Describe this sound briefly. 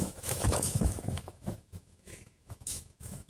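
Hands and feet thudding on the ground as a person runs on all fours and jumps a low rope: a quick run of thuds.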